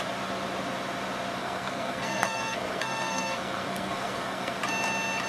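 Computer PC speaker beeping: two short beeps about half a second each, then a longer beep starting about four and a half seconds in, over the steady hum of computer fans, with a few faint key clicks.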